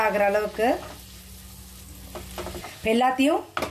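Small banana-rava balls shallow-frying in coconut oil in a nonstick pan: a soft, steady sizzle, with a metal spatula stirring and turning them.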